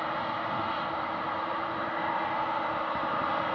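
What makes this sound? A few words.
jet engine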